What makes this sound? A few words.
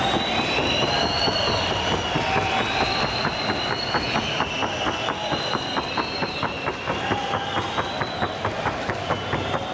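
horse hooves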